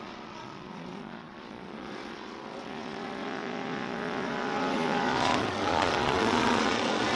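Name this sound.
race car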